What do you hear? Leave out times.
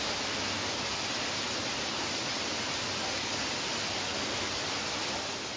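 Heavy rain falling steadily, with water streaming off a roof edge.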